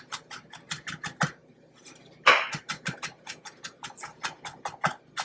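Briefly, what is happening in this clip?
Chef's knife rapidly mincing fresh ginger on a wooden cutting board.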